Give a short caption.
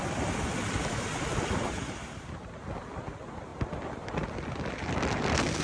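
Wind buffeting the microphone from a vehicle moving along an unsealed dirt road, over its tyre and road noise, with scattered clicks.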